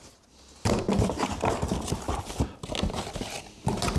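Hands rummaging inside a cardboard box, with irregular knocks, thumps and rustles as packed kit parts are shifted about, starting about a second in.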